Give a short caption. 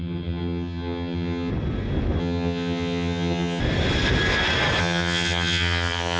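Airbus A320 jet engines at takeoff power during the takeoff roll and liftoff.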